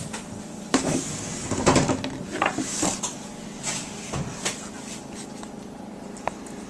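A cat eating flakes of tilapia off a wooden tabletop: scattered light clicks and knocks, with a few short scraping rustles in the first half.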